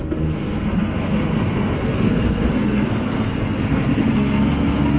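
A car door opens with a short knock at the start, then a vehicle engine idles with a steady low rumble and hiss.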